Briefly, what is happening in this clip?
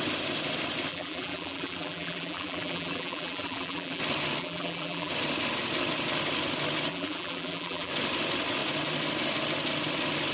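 2005 Hyundai Elantra's four-cylinder engine idling steadily.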